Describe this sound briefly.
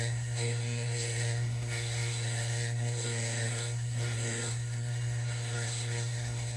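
Bench grinder running steadily with a cloth buffing wheel, its motor humming.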